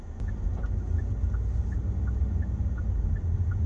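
Car's turn-signal indicator ticking in an even tick-tock, about three clicks a second, over the low rumble of the car rolling through a left turn, heard inside the cabin.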